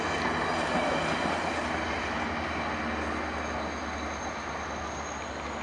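Stainless-steel Budd passenger cars of a VIA Rail train rolling past, wheels running on the rails. The last car goes by and the sound fades slowly as the train pulls away.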